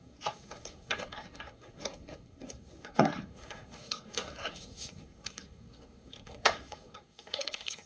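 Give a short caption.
Black vinyl electrical tape being pulled off its roll and wrapped tightly around a cable on a copper pipe: faint scattered crackles and clicks of the tape and fingers.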